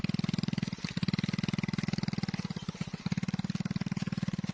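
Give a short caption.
Small step-through motorcycle engine running steadily under load as it pulls a hand-guided plow through the soil, with a few brief dips in level.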